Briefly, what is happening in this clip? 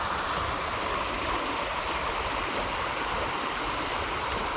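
River water flowing steadily, with a few brief louder sounds rising above it now and then.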